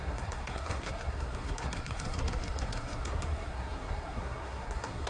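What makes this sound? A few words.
computer keyboard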